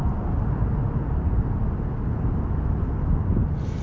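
Wind buffeting the microphone: a steady low rumble that rises and falls in strength.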